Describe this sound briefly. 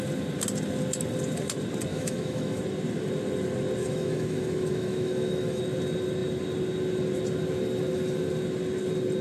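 Steady engine hum and cabin rumble of a jet airliner taxiing, heard from inside the cabin.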